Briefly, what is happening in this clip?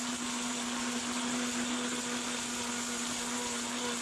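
ORPAT 1600-watt blender with a stainless-steel jar running at full speed, grinding hard dried turmeric pieces into powder: a loud, steady motor whine over dense grinding noise.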